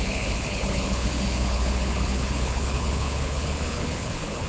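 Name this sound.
bus engine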